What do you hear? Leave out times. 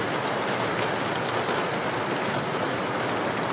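Steady rain falling, an even, unbroken hiss of raindrops with no thunder or other events.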